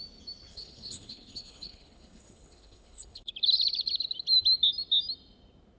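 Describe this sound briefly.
Birds chirping: a thin, high repeated call.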